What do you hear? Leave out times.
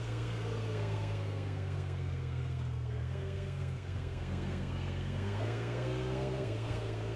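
Side-by-side UTV engine running under way with a steady low drone.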